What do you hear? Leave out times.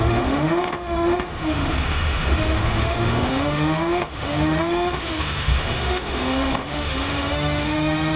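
Toyota Supra's 2JZ straight-six engine revving up and down over and over as the car drifts, with tyres squealing and skidding on the tarmac.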